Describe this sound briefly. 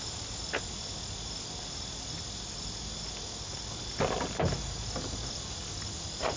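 Insects chirring steadily outdoors.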